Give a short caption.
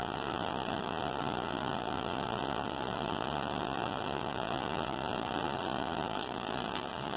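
Heavy diesel truck engine running steadily, powering the hydraulic grapple boom as it lifts a load of debris.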